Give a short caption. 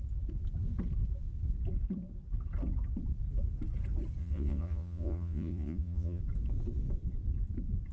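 Wind rumbling on the microphone over choppy water lapping and slapping against an aluminum boat's hull.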